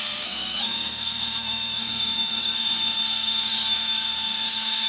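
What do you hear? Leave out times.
DeWalt XR cordless drill boring into the bus's metal side panel.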